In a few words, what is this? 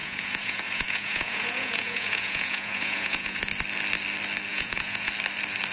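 welding arc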